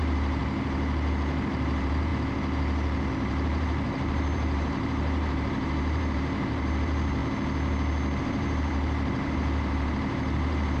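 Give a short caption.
Yanmar 6CZ six-cylinder turbocharged marine diesel running steadily on a test run after servicing of its heads and fuel valves.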